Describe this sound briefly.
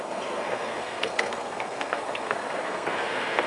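Small tweezers clicking and scraping faintly inside the plastic fuel tank of a petrol chainsaw, fishing for the fuel pickup filter.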